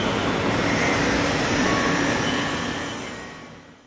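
A steady, quiet noisy background with a few faint lingering tones, the tail of the video's soundtrack, fading out over the last second or so.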